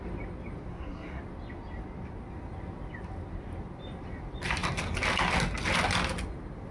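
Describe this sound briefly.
Small plastic toy dressing table being handled.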